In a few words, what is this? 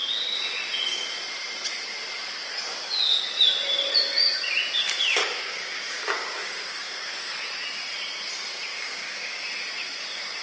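insects and birds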